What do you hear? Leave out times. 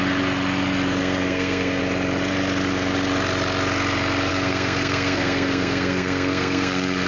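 Webb petrol walk-behind lawnmower running steadily while cutting long grass, its engine note holding an even pitch throughout.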